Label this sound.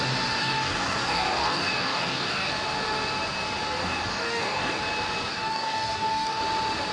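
jet engine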